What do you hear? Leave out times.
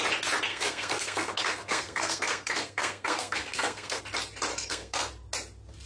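A small audience applauding with individual hand claps.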